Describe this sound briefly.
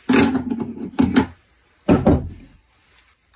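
Metal hand tools clinking and rattling in irregular bursts with pauses between, as wrenches and a cut-off wheel on its mandrel are handled and fitted into a mini air die grinder.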